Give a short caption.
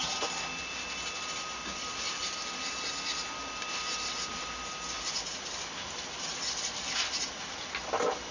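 Red felt-tip marker scratching across paper in quick strokes as lines are sketched.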